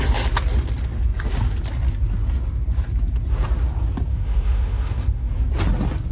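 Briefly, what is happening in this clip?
Thin plastic packaging rustling and crinkling as wrapped amenity packs are handled on a closet shelf, with a few light clicks and knocks, over a steady low hum.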